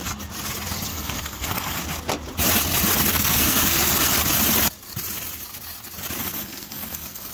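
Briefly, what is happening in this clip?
Stiff bristle brushes scrubbing over a leaded stained glass panel, the brushing done to clean and polish the lead and glass, with a few light knocks of the brush on the panel.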